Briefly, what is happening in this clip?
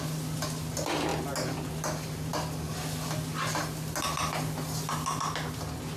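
A metal spoon scraping and clanking against a wok as onions and mushrooms are stirred and fried in butter over a gas burner, with a sizzle.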